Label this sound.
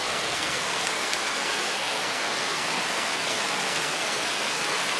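rain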